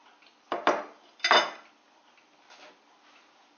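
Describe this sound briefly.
Spoon and ceramic dishes clattering: light clinks of cutlery on a plate.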